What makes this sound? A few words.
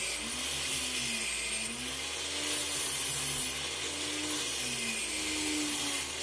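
angle grinder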